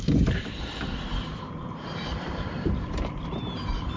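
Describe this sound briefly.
Boat motor running steadily at trolling speed, with a faint steady whine.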